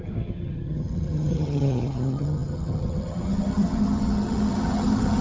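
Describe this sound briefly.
Front-load garbage truck's engine revving to drive the packing hydraulics.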